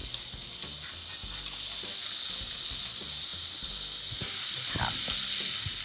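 Bacon pieces sizzling steadily as they fry in hot palm oil in a stainless steel frying pan. A few light clicks of metal tongs against the pan come in the second half.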